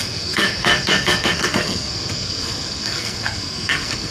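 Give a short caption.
Steady high-pitched insect chorus throughout.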